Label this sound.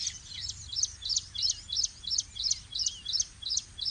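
bird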